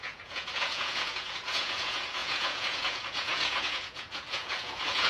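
Fizzing gas reaction inside a water-filled Wubble Bubble ball: a steady hiss full of small crackling pops that builds about half a second in.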